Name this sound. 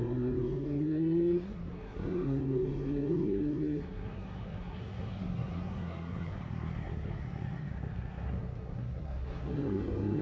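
vehicle engine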